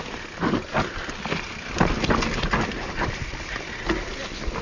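A mountain bike rolling down a rough dirt singletrack: tyres on the dirt with frequent rattling and knocking from the bike over bumps, and wind rumble on the helmet-mounted microphone.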